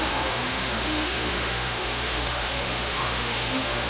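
Steady low electrical mains hum with a faint hiss beneath it.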